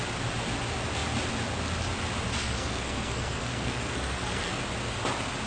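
Steady, even hiss with no pitch, and a single faint click about five seconds in.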